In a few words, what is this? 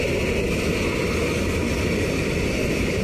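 freight train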